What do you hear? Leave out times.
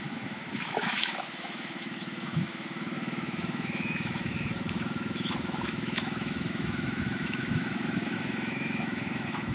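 Bare feet wading through shallow paddy water.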